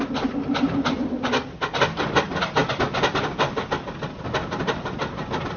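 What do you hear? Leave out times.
Several steam traction engines working under load together. Their chimney exhaust beats start suddenly and chuff quickly and out of step with one another.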